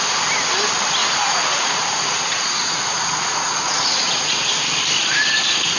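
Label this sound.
insect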